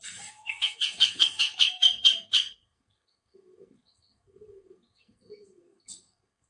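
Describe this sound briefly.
Duckling stuck in a toilet bowl peeping, high-pitched.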